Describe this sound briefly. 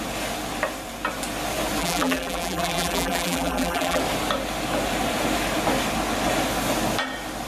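Green olives and onion frying in oil in a nonstick pan, sizzling steadily while a wooden spoon stirs them.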